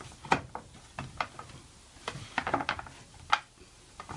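Irregular light wooden knocks and clicks as the loose, unglued sides of a small wooden box are pushed together and shifted on a workbench. There are two sharper knocks, about half a second in and about three and a half seconds in, with a quick run of clicks in between.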